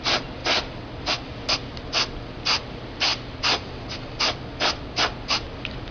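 Airbrush spraying paint in a quick series of short spurts, about two a second, a dozen or so in all, stopping about five and a half seconds in.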